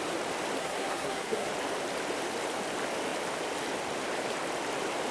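Shallow river rapids rushing steadily over boulders and cobbles.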